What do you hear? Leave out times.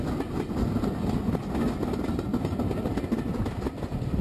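Class 56 diesel locomotive passing close by under power.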